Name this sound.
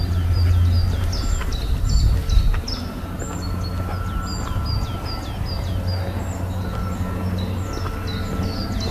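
bird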